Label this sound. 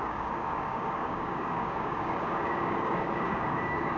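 road traffic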